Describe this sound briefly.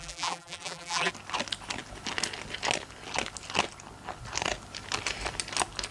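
A Labradoodle eating crunchy food from a stainless steel bowl: rapid, irregular crunching and chewing throughout.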